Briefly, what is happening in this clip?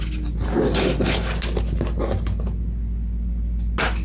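A 7-inch vinyl record being handled and lifted off a wooden table.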